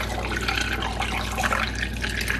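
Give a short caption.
Homemade gingerbread coffee creamer poured from a stainless steel saucepan through a plastic funnel into a glass mason jar.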